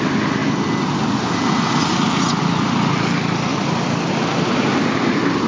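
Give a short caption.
Steady low rumbling noise.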